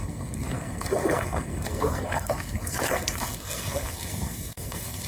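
A hooked pangas catfish thrashing and splashing in shallow water at the river's edge, in several irregular splashes, the sharpest about three seconds in as it is pulled up out of the water on the line.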